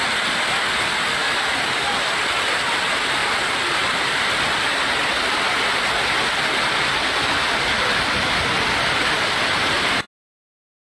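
Heavy rain falling, a steady hiss with no rhythm, that cuts off suddenly near the end.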